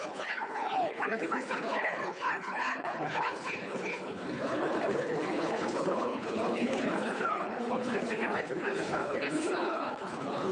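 Many people chattering at once in a large hall, overlapping voices with no single speaker standing out.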